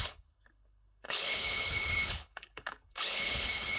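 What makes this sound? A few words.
drill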